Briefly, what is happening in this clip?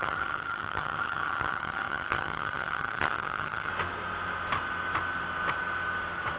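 Vintage farm tractor engine running steadily while the tractor drives along the road, with a steady, slightly wavering high whine over it and scattered sharp clicks and rattles.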